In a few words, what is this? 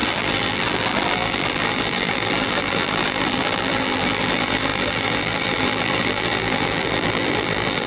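train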